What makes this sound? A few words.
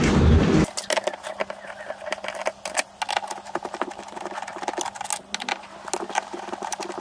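screwdriver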